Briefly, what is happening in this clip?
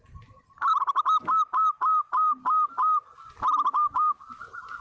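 Zebra dove (perkutut) cooing.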